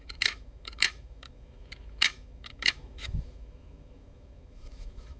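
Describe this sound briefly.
A knife blade scraping and clicking against the contact of a computer mouse's left-button microswitch.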